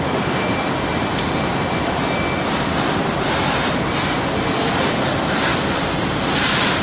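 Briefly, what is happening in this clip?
Paint roller on an extension pole being worked back and forth across ceiling boards: rubbing swishes in runs of strokes with pauses between, over a steady hum from the large hall.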